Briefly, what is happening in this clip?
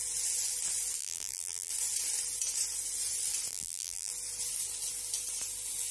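Sliced onions frying in hot oil in an iron kadhai, a steady sizzle as they are stirred with a spoon.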